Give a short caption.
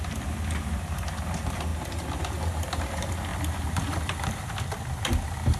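Model train running on the layout's track: a steady low hum from the locomotive's motor and power supply, with irregular light clicking as the wheels of the locomotive and its coaches pass over rail joints and points.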